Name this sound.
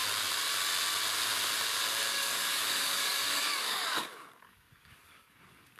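chainsaw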